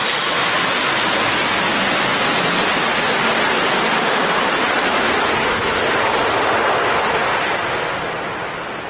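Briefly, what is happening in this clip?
Boeing 787 Dreamliner's twin turbofan engines on a low pass.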